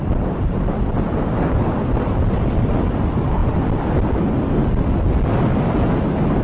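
Loud, steady wind rush and road noise from a motorcycle riding at speed on a dual carriageway, the wind buffeting the microphone of the bike-mounted camera.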